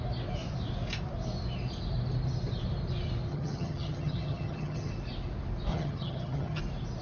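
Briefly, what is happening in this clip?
Steady rain during a thunderstorm heard through an open screened window, with scattered short high chirps of birds outside.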